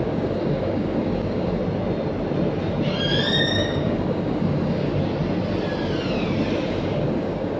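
Steady low background noise, with a short high-pitched squeal about three seconds in and a fainter falling whine a few seconds later.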